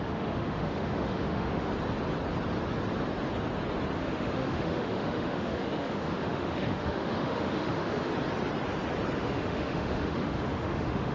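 Ocean surf breaking and washing up the sand: a steady, even rushing.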